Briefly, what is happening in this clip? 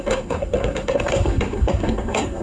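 Hand screwdriver turning a metal screw into the plastic hull of a 1984 Kenner Imperial Shuttle toy, snugging it down: a rapid, irregular run of small clicks and ticks.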